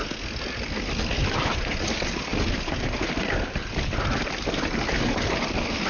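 Mountain bike descending a rough dirt trail: tyres running over dirt and roots with frequent knocks and clicks of chain and frame rattle.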